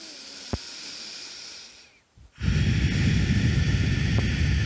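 A person's full, deep breath: a slow, soft inhale for about two seconds, a brief pause, then a long and much louder exhale.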